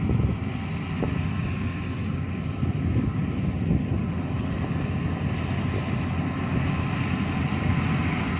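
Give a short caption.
Yanmar AW82V combine harvester's diesel engine and threshing machinery running steadily as it cuts rice, growing gradually louder as the machine draws near.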